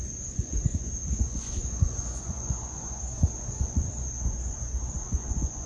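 Steady, unbroken high-pitched chorus of crickets. Underneath are soft, irregular low knocks and rustling, the loudest about three and a half seconds in.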